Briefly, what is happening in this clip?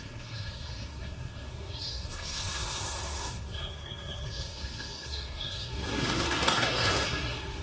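Woodland ambience: scattered bird chirps over a steady low rumble.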